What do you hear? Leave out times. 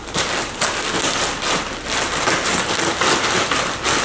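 Knife slitting open a plastic poly mailer bag.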